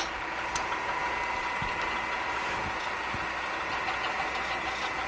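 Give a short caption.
Milling machine spindle running at about 150 RPM while an undersized end mill plunges into a stainless steel hammer head to cut the handle's counterbore.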